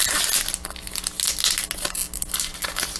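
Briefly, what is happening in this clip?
Plastic wrapper of a hockey card pack being torn open and crinkled in the hands: a run of irregular crackles and rustles.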